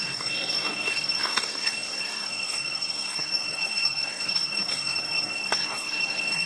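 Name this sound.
whine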